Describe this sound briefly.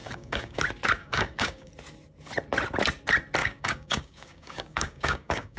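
A deck of tarot cards being shuffled by hand.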